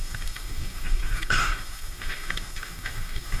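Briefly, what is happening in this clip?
Mountain bike rolling over a dirt and gravel path: a steady rumble of wind on the microphone, with tyre crunch and scattered sharp clicks and rattles from the bike.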